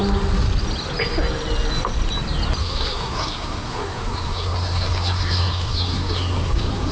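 Small birds chirping and trilling in short phrases, with a low steady hum underneath from about two and a half seconds in.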